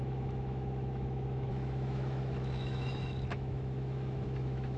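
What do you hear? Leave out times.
A steady mechanical hum throughout, with scattered clicks and ratcheting from a sailboat's winch being worked.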